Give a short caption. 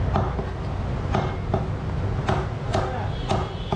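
Butcher's cleaver chopping beef on a wooden chopping block.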